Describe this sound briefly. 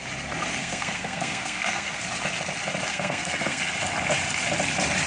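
Small Maruti Suzuki Alto hatchback approaching slowly over a wet, gravelly lane: tyres crackling and hissing through grit and puddles over a low engine hum, growing steadily louder as it nears.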